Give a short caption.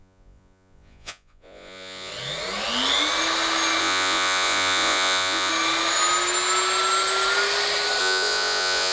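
Virutex FR156N laminate trimmer switched on with a click, spinning up to a steady high whine while trimming a board edge, its pitch stepping up slightly a couple of times.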